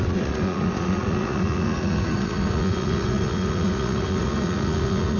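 Profroid Quietis refrigeration condensing unit running: a steady hum from the newly replaced compressor together with the condenser fan.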